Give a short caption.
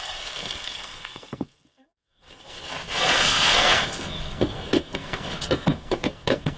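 A hiss fades out and breaks off, swells up again briefly.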